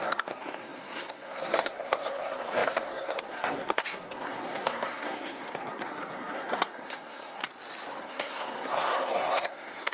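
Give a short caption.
Skateboard wheels rolling on rough asphalt, broken by sharp clacks of the board from pops, landings and a slide along a ramp's edge.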